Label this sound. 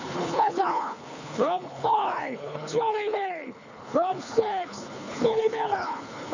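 go-kart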